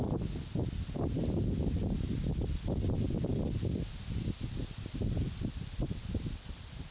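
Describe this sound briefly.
Wind buffeting the microphone in gusts, with tree leaves rustling.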